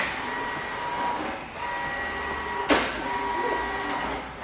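A squeegee dragged over wet paint protection film on a truck bumper, squeaking at a steady pitch in strokes about a second long, with two sharp clicks.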